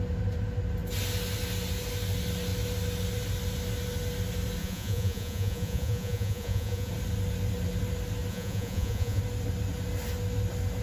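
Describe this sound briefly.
ET22 electric freight locomotive under way, heard from inside its cab.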